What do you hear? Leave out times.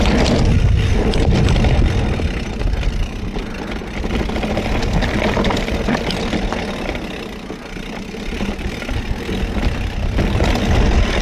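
Scott Spark RC mountain bike riding down a rough trail: wind buffeting the microphone with tyre noise and the bike rattling and knocking over the ground.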